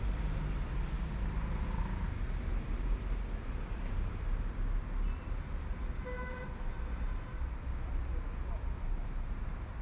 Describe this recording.
Traffic Sound, Ambulance warning sound, Binaural recording, Zoom H6+ Soundman OKM II